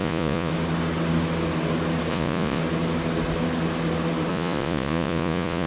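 Steady machine hum, like a running fan, with a low drone of several held tones over a soft hiss. Two faint light clicks come close together about two and a half seconds in, as small plastic pieces are pressed together.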